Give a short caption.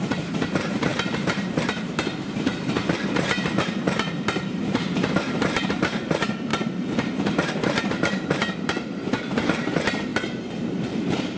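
GWR Modified Hall class 4-6-0 steam locomotive 'Witherslack Hall', a two-cylinder engine, working a passenger train away from a station.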